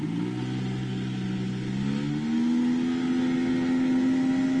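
Water-jet boat's engine speeding up, its pitch climbing over the first two to three seconds, then running steady at speed.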